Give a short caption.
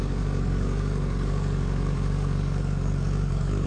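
Suzuki GSX-S1000F's inline-four engine idling steadily.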